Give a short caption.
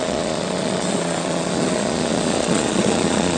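Small engine of a Wolf-Garten ride-on garden tractor running steadily while it pushes snow with a front blade.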